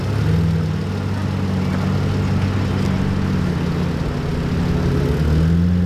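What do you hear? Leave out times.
A car engine running.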